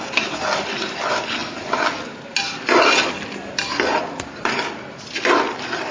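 A steel spoon stirring thick chicken gravy in an aluminium pressure cooker, mixing in ground coconut paste: a run of uneven scraping strokes against the pot, one or two a second.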